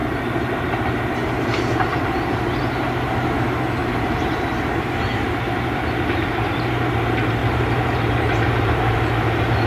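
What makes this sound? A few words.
diesel locomotive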